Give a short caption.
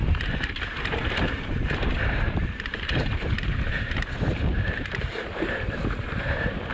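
Mountain bike riding fast down a dirt trail: wind buffeting the microphone over the crunch of knobby tyres on dirt, with frequent knocks and rattles as the bike goes over bumps.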